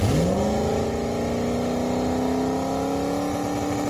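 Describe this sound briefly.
Turbocharged 4.6-litre two-valve V8 of a New Edge Mustang GT drag car at high revs in several cut-together clips. First it climbs in pitch through the gears as it pulls away and fades.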